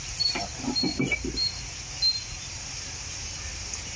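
Steady high buzz of insects, with a short cluster of soft knocks and handling sounds about a second in and a few brief high peeps.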